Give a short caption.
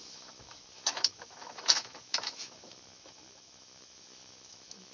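Scattered sharp clicks and knocks with some rattling.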